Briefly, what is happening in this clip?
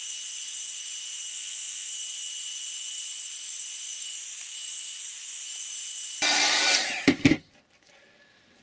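Small handheld heat gun running steadily.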